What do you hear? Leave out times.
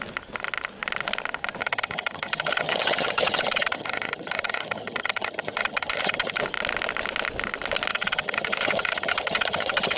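Cyclocross bike ridden hard over bumpy grass, heard from a seat-mounted camera: a continuous rattling clatter of the bike and mount over rough ground, with tyre and drivetrain noise.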